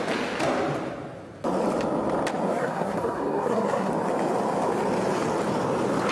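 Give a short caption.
Skateboard.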